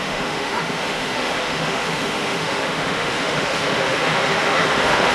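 Classic truck engine running as the vehicle approaches, growing steadily louder.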